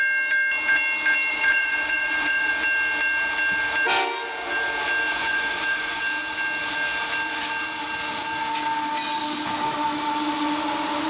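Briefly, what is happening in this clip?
Diesel-hauled freight trains passing close by. First a string of container wagons rolls past with a steady rush of wheel noise and a single tone slowly falling in pitch.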